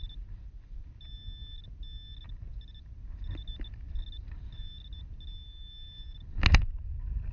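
Handheld metal-detecting pinpointer beeping as it is probed in wet sand: a high tone that sounds in short and longer pulses as it finds a buried metal target, over wind rumbling on the microphone. A single sharp knock near the end.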